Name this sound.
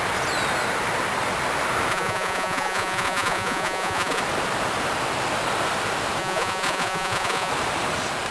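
creek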